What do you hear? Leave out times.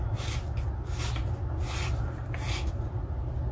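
Leather tefillin straps brushing and sliding against each other as they are pulled through a knot by hand, heard as several short soft rustles over a steady low hum.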